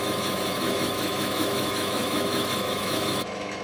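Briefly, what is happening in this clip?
Metal lathe running steadily, a mechanical hum with a few steady whining tones from its motor and gearing.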